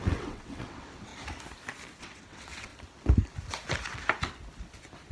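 Large picture book being handled and moved about: faint rustling and a few soft knocks, the loudest cluster about three seconds in.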